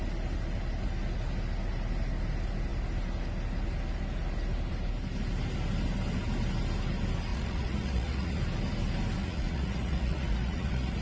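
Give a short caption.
A vehicle engine idling steadily, heard from inside the cab.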